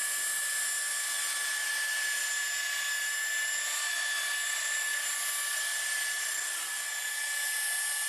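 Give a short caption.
Electric rotary polisher (buffer) running steadily with a high, even whine, its spinning pad buffing car paint and trim.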